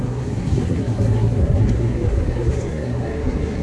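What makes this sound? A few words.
motorboat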